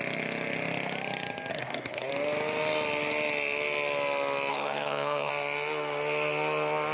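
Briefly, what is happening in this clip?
Outboard motors of racing boats running at high revs as the boats speed past, the engine whine falling and rising in pitch.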